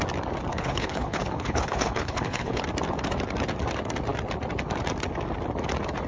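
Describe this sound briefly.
Bass boat running across open water: the steady noise of the outboard engine and the hull on the water, with wind buffeting the microphone.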